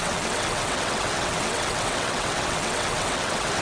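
Steady rushing of hot-spring water, an even, unbroken hiss.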